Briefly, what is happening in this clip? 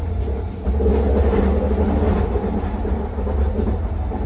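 Vancouver SkyTrain Expo Line train running along the track, a steady low rumble with small swells in level throughout.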